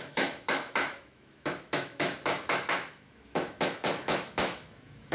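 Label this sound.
hammer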